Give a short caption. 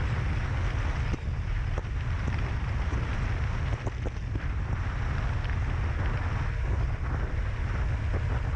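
Wind buffeting the camera microphone on a bicycle riding fast on asphalt: a loud, steady low rumble with a rush of air and tyre noise over it.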